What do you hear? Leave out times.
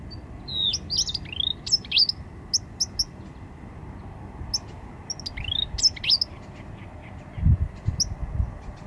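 Eastern bristlebird singing.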